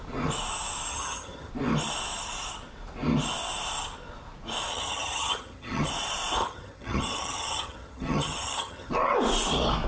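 A Muay Thai fighter breathes out sharply through the teeth with each kick: a rhythmic hissing about once a second, each breath starting with a soft knock. Near the end he gives a louder voiced yell.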